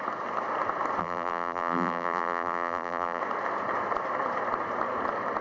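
Audience applauding steadily throughout, with a short voice call about one and a half seconds in.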